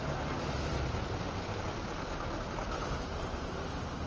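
Road traffic: cars and vans driving past with a steady rumble of engines and tyres.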